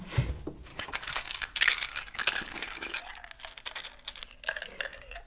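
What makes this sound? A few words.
wrapper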